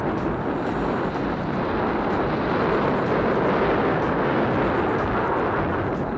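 Steady, loud rush of wind buffeting a helmet-mounted action camera's microphone while mountain biking along a dirt trail, with the low rumble of riding over the dirt mixed in. The noise dips briefly twice, just after the start and near the end.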